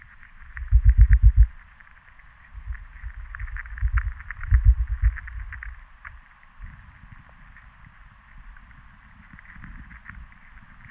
river Sventoji, Lithuania, underwater and atmospheric VLF
hidden sounds at/in river Sventoji. underwater captured with hydrophone and atmospheric electricity captured with VLF receiver